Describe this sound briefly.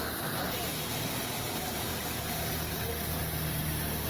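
Compressed air hissing steadily out of a lorry's tyre valve as it is held open, deflating the tyre.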